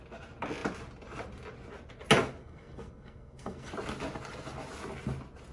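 Stiff paper shopping bag from Dior rustling and crinkling as its ribbon is untied and the bag is pulled open, with one sharp crackle a little under two and a half seconds in and a denser run of rustling as a hand goes into the bag near the end.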